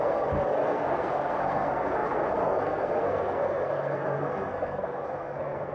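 Apache attack helicopter flying by low, its rotors and turbine engines making a steady drone that slowly grows quieter.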